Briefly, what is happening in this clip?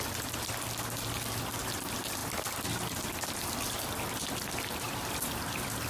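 Rain falling into the water of a hot tub: a steady patter of countless small drop splashes. A faint low hum sits underneath.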